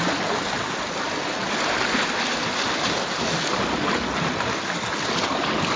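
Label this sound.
sea waves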